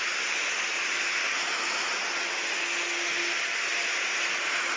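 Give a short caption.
Electric plunge router running at speed, its bit cutting into a timber beam as it is pushed along a sled jig to surface the wood: a loud, steady high whine and rushing noise, with a lower hum that fades in and out as the load changes.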